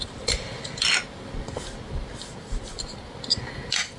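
Light handling noises of crafting supplies on a desk: a soft click about half a second in, a short scuff just after, and a sharper click near the end.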